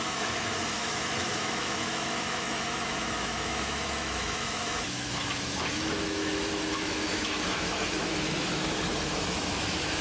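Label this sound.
engine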